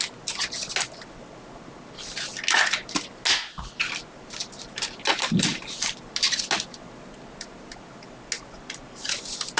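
Plastic trading-card pack wrappers crinkling and tearing open, with cards being handled, in irregular bursts of crackle and sharp clicks; the loudest come about three seconds in.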